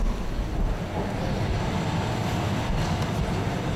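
A steady low rumble with a hiss over it, without clear tones or distinct strokes.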